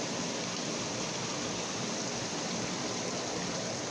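Flowing river water rushing steadily, a constant even hiss with no breaks.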